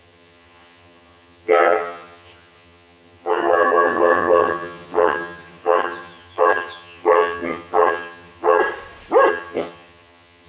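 A dog barking: a single bark about two seconds in, then a quick run of barks, then a steady string of about seven barks, a little over one a second, that stops near the end.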